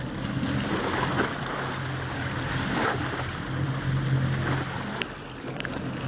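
Boat engine running with a steady low hum under rushing water and wind noise on the microphone, with two short clicks near the end.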